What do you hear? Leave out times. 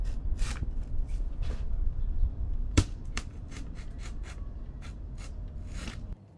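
Paper and corrugated cardboard being handled and cut with a utility knife: rustling, scraping strokes and sharp clicks.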